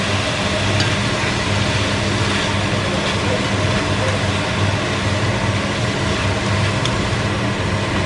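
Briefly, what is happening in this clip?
Green beans and mushrooms sizzling in olive oil in a hot frying pan as they are stirred with a slotted spatula.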